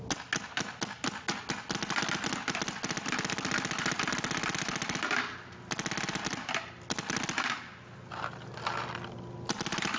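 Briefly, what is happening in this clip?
Empire Invert Mini paintball marker firing on semi-auto from a high-pressure air tank.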